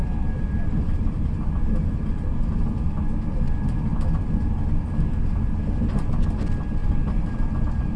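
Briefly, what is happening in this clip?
Steady low rumble of an express passenger train running at speed, heard from inside the coach, with a faint steady high whine over it.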